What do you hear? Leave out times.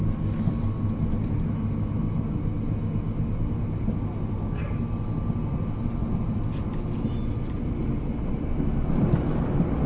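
Running noise of a JR Hokkaido 789 series 1000 subseries electric train heard from inside the cabin of a motor car: a steady low rumble and hum from the wheels and running gear.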